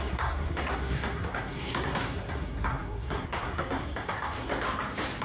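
Table tennis rally: the ball clicking sharply off the paddles and bouncing on the table, several hits half a second in quick back-and-forth play.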